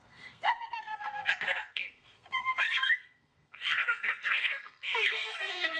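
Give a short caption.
A baby laughing in about six high-pitched bursts.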